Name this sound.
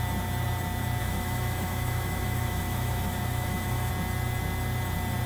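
electrical hum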